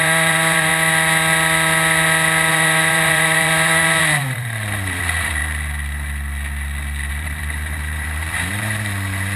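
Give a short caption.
OS 55 AX two-stroke glow engine and propeller of an RC model aircraft, heard from on board, running at high throttle.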